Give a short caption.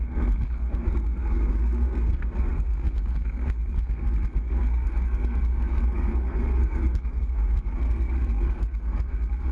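Loud, steady low rumble of wind buffeting a bicycle-mounted camera's microphone, mixed with tyre and road noise as the bike rides along.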